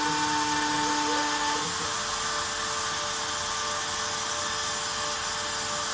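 Rotary tool spindle of a homemade CNC machine spinning a V-bit and engraving particleboard, with a vacuum hose drawing off the dust: a steady whine over an even hiss. The machine's tones shift about one and a half seconds in as the cut moves on.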